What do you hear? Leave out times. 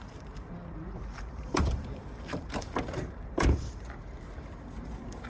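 Minivan sliding side door being worked.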